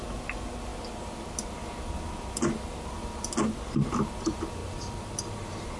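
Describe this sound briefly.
Scattered computer mouse clicks over faint room tone, single short clicks at uneven intervals.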